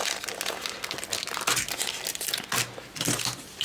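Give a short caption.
Plastic sticker packaging crinkling and rustling in the hands as it is handled, in an irregular run of crackles with brief pauses.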